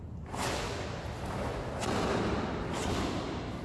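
Karate gi snapping with sharp strikes in a kata, three times about a second apart, the loudest about two seconds in, each trailing off in the echo of a large hall.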